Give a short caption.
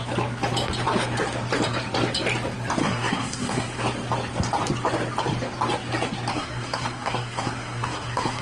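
Samoyed puppies moving about and playing: a steady string of small clicks and scuffles, over a constant low hum.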